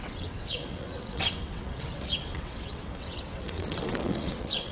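Small bird chirping over and over in short high notes, about one to two a second, over a steady low rumble, with a single knock about one and a half seconds in.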